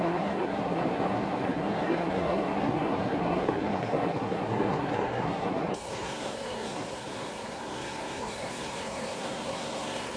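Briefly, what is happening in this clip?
Compressed-air spray gun hissing steadily as it mists spray-chrome chemicals onto a panel.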